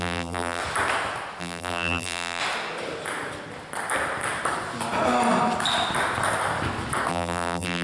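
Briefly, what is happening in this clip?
Table tennis ball clicking back and forth off the bats and the table in a fast rally, many sharp ticks in an uneven rhythm, with voices in the hall in between.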